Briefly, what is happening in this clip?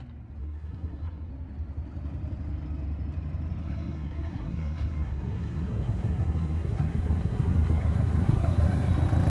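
'Thumper' diesel-electric multiple unit departing: its English Electric 4SRKT diesel engine gives a deep, rhythmic thumping, with a whine that rises in pitch as the train gathers speed.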